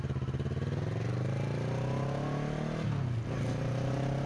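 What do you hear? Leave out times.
Kawasaki Versys 650's parallel-twin engine through a Giannelli aftermarket exhaust while riding.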